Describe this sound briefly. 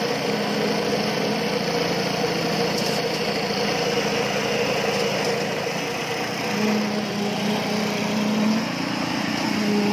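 Small petrol engine running steadily with a hum.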